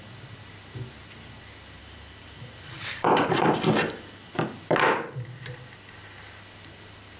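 A quick run of sharp, crisp snips and clicks a little over two and a half seconds in, then one louder sharp click about two seconds later: small scissors cutting the tying thread off at the head of a finished fly in the vise.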